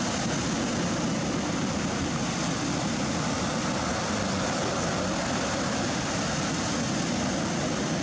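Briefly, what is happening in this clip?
Ocean surf breaking and washing over a pebble beach: a steady, loud rush of water that swells now and then as waves come in.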